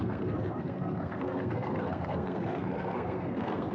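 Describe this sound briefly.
River boat's engine running steadily while the boat travels at speed, under a rush of wind and water.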